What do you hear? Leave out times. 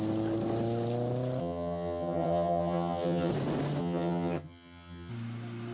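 Mitsubishi Lancer Evolution IX's turbocharged four-cylinder engine driven hard uphill. It revs up again and again, with the pitch falling back at each gear change or lift for a corner. The sound comes in several segments that jump abruptly from one to the next.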